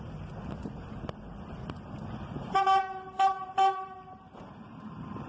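Diesel railcar's horn sounding three short blasts on one note, the last held a little longer, over the low rumble of the approaching railcar, which grows louder near the end.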